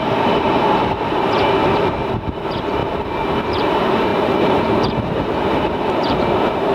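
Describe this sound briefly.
F-22 Raptor fighters' Pratt & Whitney F119 turbofan engines at taxi power: a steady jet whine with several held tones over a broad rushing roar.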